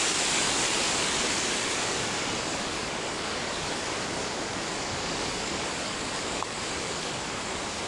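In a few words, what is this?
river rapids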